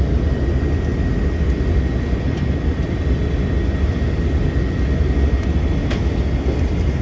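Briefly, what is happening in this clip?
Airbus A319 cabin noise at a window seat during descent: a steady low rumble of the jet engines and airflow, with a faint steady high whine over it.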